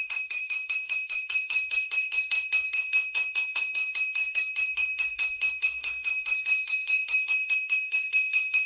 Sound effects > Other
Glass applause 19
Rode, indoor, stemware, wine-glass, Tascam, FR-AV2, NT5, individual, XY, person, clinging, cling, glass, single, solo-crowd, applause